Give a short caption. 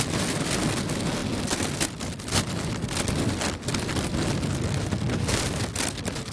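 Wind buffeting the microphone: a continuous low rumble that surges and dips, with crackle throughout.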